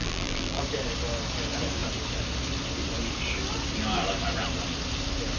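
Steady hum and hiss of shop background noise, with faint distant voices now and then.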